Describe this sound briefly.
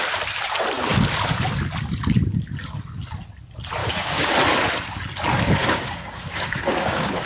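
Repeated splashing and sloshing of water as a man wading waist-deep beats and pushes the surface with his hands and arms, driving fish toward a stretched net.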